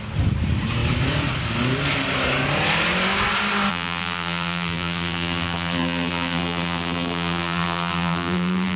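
Rally car engine at full throttle, its pitch climbing with the revs, then dropping as the throttle comes off about four and a half seconds in and climbing again. A brief high tyre squeal comes about five and a half seconds in.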